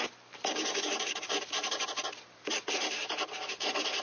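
Marker pen scratching across a drawing surface in a run of writing strokes separated by short pauses; the first stroke, right at the start, is the loudest.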